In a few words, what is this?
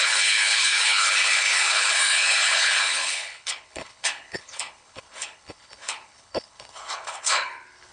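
angle grinder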